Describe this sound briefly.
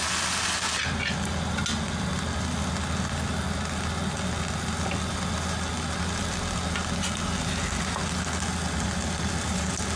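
A chopped onion sauce sizzling in a nonstick frying pan.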